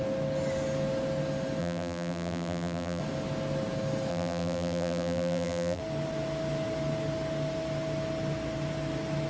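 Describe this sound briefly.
CNC lathe running: a quiet, steady whine of two held tones over a low pulsing hum.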